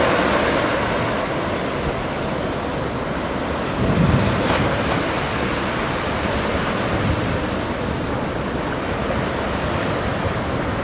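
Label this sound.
ocean waves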